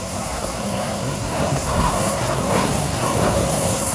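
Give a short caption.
Small steam saddle-tank locomotive moving slowly.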